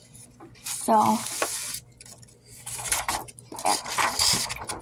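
A sheet of paper rustling in a run of short bursts as it is picked up off the desk and held up.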